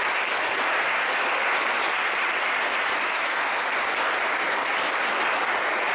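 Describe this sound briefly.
Audience applauding: many hands clapping in a dense, steady wash.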